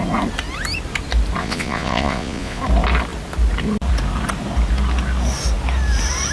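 Dogs eating meat scraps and bones from a woven basket, with soft crunching and chewing clicks, and a few faint high chirps.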